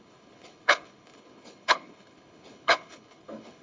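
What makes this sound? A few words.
clock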